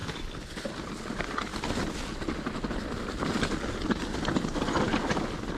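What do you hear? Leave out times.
Commencal Meta SX V4 full-suspension enduro mountain bike descending a rough dirt trail covered in dry leaves: steady tyre rumble and crunch with frequent rattling knocks from the bike over bumps, and wind buffeting the microphone.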